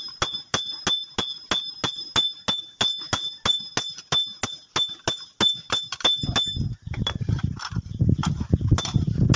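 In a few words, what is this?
forging hammer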